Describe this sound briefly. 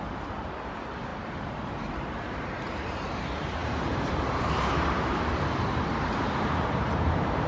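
BMW 220d's four-cylinder diesel engine idling steadily at the exhaust.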